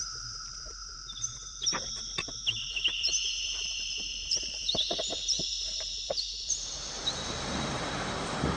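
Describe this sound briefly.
An eerie backing track of several high, long-held tones, each starting with a short slide, layered over one another with scattered clicks.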